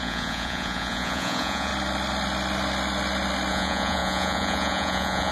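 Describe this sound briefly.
A John Deere mini tractor's diesel engine runs steadily under load while pulling a rotary tiller through dry soil, with a churning noise over the engine note.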